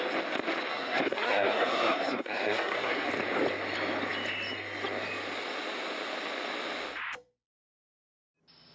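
Steady city ambience like distant traffic, with a few faint clicks, cutting off suddenly about seven and a half seconds in.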